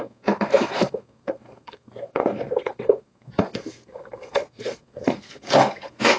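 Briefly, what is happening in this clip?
Crinkling and rustling of foil trading-card packs and their cardboard box being handled, a string of short irregular crackles with brief gaps.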